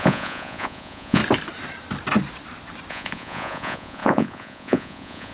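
Freshly sawn white pine boards being handled and laid on a stack, knocking against each other in a string of wooden clunks, the loudest about three and a half seconds in.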